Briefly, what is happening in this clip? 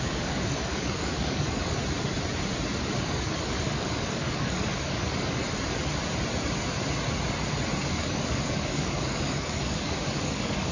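Steady rushing of water from Burney Falls pouring into its pool, and from the rapids of the creek below the falls.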